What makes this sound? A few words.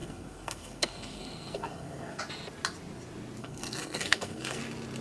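clicks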